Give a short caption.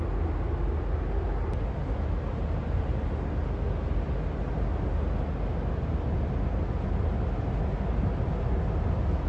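Steady low rumble and rushing of a bulk cargo ship passing close by: its engine and the water churned by its hull and propeller, at an even level throughout.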